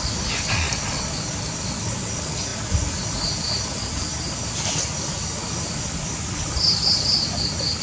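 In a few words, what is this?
insects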